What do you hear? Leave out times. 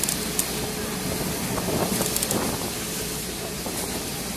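Traditional Lisbon tram running along street track, heard from on board: a steady rumble of the wheels on the rails with wind on the microphone, and a few short high clicks or squeaks from the running gear.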